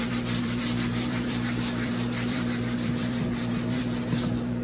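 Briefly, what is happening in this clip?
A cloth rag rubbing and wiping dark wax across a painted hardcover book, working the wax back off the cover and its moulded trim. A steady low hum runs underneath.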